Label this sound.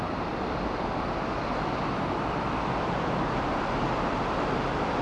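train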